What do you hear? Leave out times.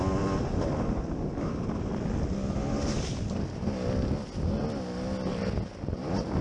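Enduro dirt bike engine being ridden hard, its pitch rising and falling again and again as the throttle is opened and closed.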